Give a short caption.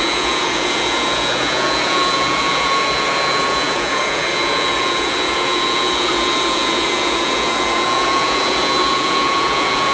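A Royal Classic Edition model 9089 direct-air upright vacuum cleaner running steadily on carpet with a constant motor whine.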